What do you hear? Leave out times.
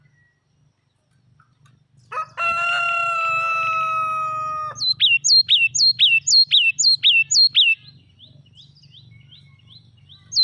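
Yellow-cheeked tit singing.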